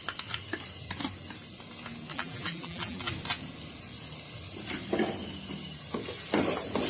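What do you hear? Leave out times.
Fried onion, mint and coriander sizzling in a hot enamel pot as yogurt is stirred in with a wooden spoon, the spoon clicking and scraping against the pot.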